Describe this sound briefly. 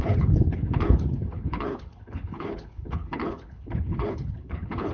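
1902 Hornsby-built Akroyd hot-bulb oil engine running at a steady speed.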